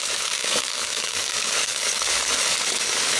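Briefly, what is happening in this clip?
Chopped mixed vegetables (cauliflower, green beans, carrot, potato) hitting hot oil in an aluminium kadai: a sudden loud sizzle that settles into steady frying. A metal spatula scrapes and clicks against the pan as they are stirred.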